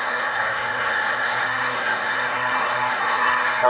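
Pulse motor running: a magnet rotor spinning at steady speed over a multi-layer toroidal coil driven by its pulse circuit, giving an even, unchanging hum with a whine of many overtones above it.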